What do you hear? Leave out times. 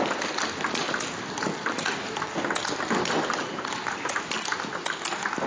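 Table-tennis multiball drill.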